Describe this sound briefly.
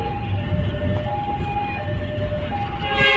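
Train running with a steady low rumble, heard from inside the carriage, while a level-crossing alarm sounds in two alternating tones.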